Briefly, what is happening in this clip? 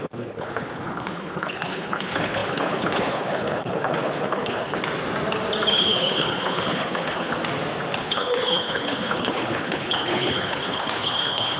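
Table tennis ball clicking off bats and the table in a rally.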